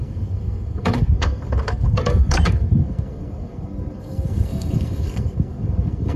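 An empty tin can and hand tools being handled on a work table: a cluster of sharp clicks and knocks over about two seconds. A little later comes about a second of tearing hiss as a strip of tape is pulled and laid around the can, then one more click.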